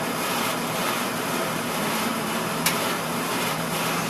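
Steady low hum and hiss of room background noise, with one sharp tick about three seconds in.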